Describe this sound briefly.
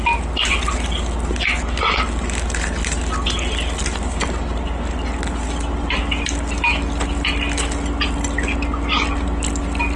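Crispy fried chicken being torn apart by hand and eaten close to the microphone: irregular crunchy crackles of the breaded skin and wet mouth clicks.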